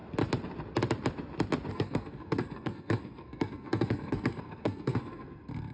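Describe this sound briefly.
Fireworks display.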